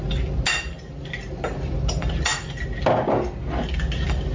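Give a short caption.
A metal fork clinking and scraping against a bowl while stirring a marinade, in quick irregular strokes, with a few louder knocks now and then.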